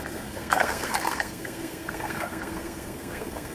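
Hooked mahseer splashing at the water's surface as it is brought in: a sharp burst of splashes about half a second in, then a few smaller splashes.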